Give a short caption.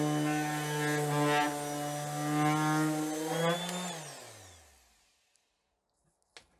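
Parkside PEXS 270 C3 random orbital sander running steadily against bare, weathered wood.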